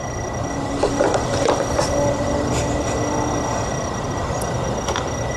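A few light plastic clicks and taps, about a half to two seconds in, from a battery's pried-off vent-cap cover being handled. They sit over a faint steady background with a thin high-pitched tone.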